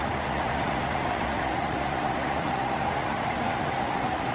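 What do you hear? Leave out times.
Steady running noise of a JR Shikoku 2000 series diesel railcar, in three spliced takes: the train travelling.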